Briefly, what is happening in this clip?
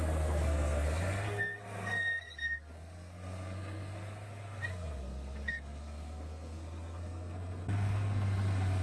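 Komatsu D51P bulldozer's diesel engine running under load while pushing mud, a steady low drone.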